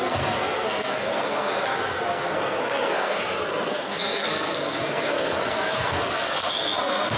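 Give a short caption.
Table tennis ball clicking off rackets and the table in short rallies, echoing in a large hall over background voices.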